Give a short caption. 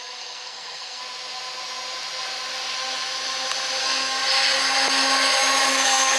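Freightliner Class 70 diesel locomotive passing through at the head of a container freight train.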